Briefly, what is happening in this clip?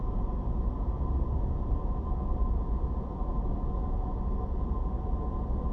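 Steady road and engine rumble of a car driving along, heard from inside the cabin.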